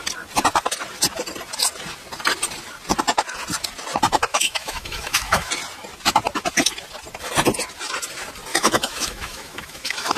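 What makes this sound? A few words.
mallet and chisel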